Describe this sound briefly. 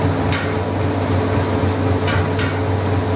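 Machinery of a working rice mill running: a steady low hum with a faint knock now and then and scattered short high chirps.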